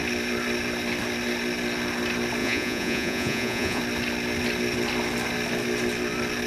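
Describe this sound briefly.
Steady mechanical hum made of several constant tones over an even hiss.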